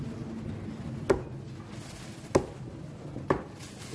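A heavy chopping knife strikes through tuna flesh into a thick round wooden chopping block three times, each a sharp single chop roughly a second apart.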